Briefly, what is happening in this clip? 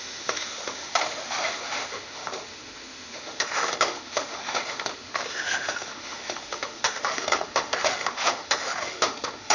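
Metal spoon stirring a thick chicken and lentil curry in a metal frying pan, scraping and clinking against the pan, over a steady sizzle of the curry cooking on the gas flame. The stirring comes in busy flurries.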